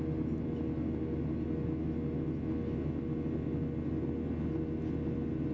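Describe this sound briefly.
Steady jet cabin noise of a Boeing 737 in flight: the drone of its turbofan engines and rushing air heard from inside the cabin, with a steady low hum.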